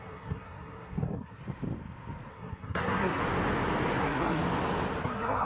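Outdoor background noise, low and rumbling at first. Just past halfway it cuts abruptly to a louder, steady hiss.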